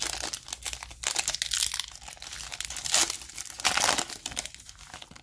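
Foil wrapper of a 2020 Sage Hit Premier Draft football card pack crinkling and tearing as it is pulled open by hand, in a run of irregular crackles with the loudest bursts past the middle.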